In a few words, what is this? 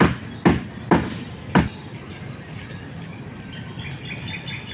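knocking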